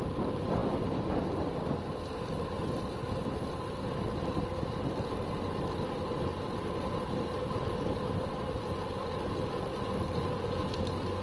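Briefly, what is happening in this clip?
Steady wind rush buffeting the microphone of a camera riding on a moving road bicycle, a continuous low rumble and hiss.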